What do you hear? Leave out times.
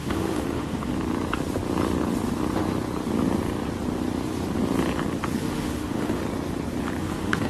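Soft, continuous purring from a mother cat and her nursing orange tabby kittens.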